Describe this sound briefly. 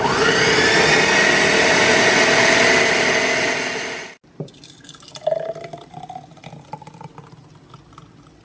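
A few clicks and knocks.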